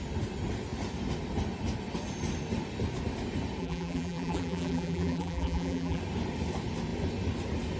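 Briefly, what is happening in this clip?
Indian Railways LHB passenger coaches passing close by at speed: a steady running noise of wheels on the rails with clatter over the track.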